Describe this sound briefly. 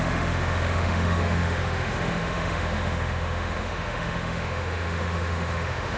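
Tractor engine running steadily, driving a belt-powered wheat thresher while wheat sheaves are fed into the drum. There is a low drone that swells and fades slowly, with a steady whirring rush above it.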